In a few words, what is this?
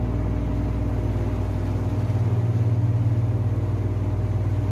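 machinery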